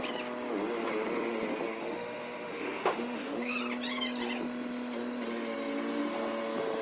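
Sonalika mini tractor's diesel engine running as it manoeuvres, its pitch dipping around a second in and again around three seconds, then holding steady. A sharp click about three seconds in and a few short high squeaks around four seconds.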